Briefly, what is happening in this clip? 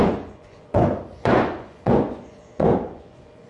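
Mallet striking the tops of long hardwood boards lying on a CNC router bed.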